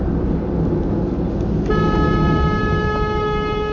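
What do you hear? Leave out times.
Steady road and wind noise of a car at highway speed, heard from inside the car.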